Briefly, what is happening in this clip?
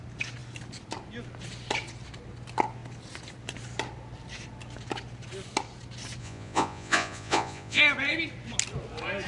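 Pickleball rally: a plastic ball struck back and forth by paddles, a string of sharp pops at an uneven pace over a steady low hum.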